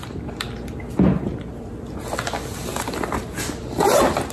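One sharp knock on the counter about a second in. Near the end comes a short rasp of a zipper being pulled on a fabric insulated lunch bag.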